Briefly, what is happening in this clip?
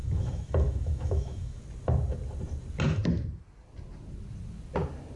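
Handling noise from working on a Mosquito Magnet Patriot Plus power head: a scattered series of clicks and knocks on its plastic housing.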